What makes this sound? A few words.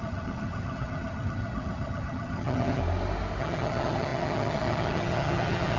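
excavator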